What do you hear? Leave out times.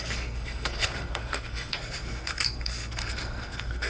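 Cardstock box lid being folded and tucked together by hand: quiet rustling with scattered small clicks and crackles of the stiff paper.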